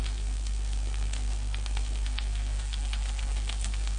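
Typing on a computer keyboard: a quick, irregular run of keystrokes entering a line of text, over a steady low electrical hum.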